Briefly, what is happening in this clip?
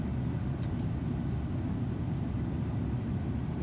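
Jet airliner cabin noise during the climb after takeoff: the steady, deep rumble of the engines and rushing air heard inside the passenger cabin, with a faint steady whine above it.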